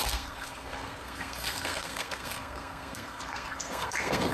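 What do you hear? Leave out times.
A person chewing soft food (burger patties and cheese).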